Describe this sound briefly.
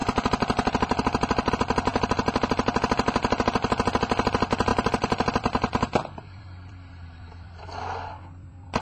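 Smart Parts NXT Shocker paintball marker firing rapid, continuous strings of shots on high-pressure air, emptying paint as fast as it will shoot for an efficiency test.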